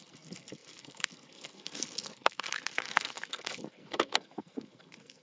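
Footsteps and rustling on wet, gritty ground, then a sharp click and a few knocks as a car door is opened and someone climbs in.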